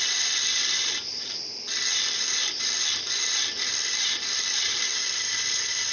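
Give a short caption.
Small low-voltage DC motor salvaged from a computer drive, running on a homemade Peltier thermoelectric generator and whirring as it spins a rubber-tyred wheel.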